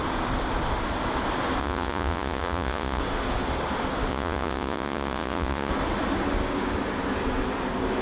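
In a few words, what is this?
jet airliner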